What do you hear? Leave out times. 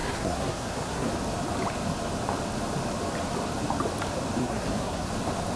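Steady rush and splash of pond water churned by an aerator, with a few faint light ticks.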